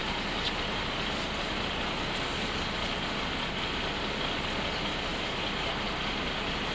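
SOR B 9.5 bus running steadily. Its engine and running noise hold an even level, with no revving, gear change or brake release.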